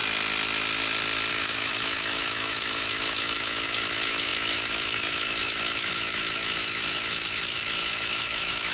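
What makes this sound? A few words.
impact driver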